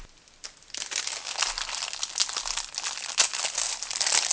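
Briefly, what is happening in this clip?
Clear plastic packaging crinkling and rustling as it is handled, with a few sharp taps and clicks between stretches.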